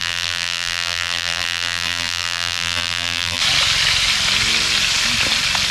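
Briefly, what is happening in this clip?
Fish frying in hot oil.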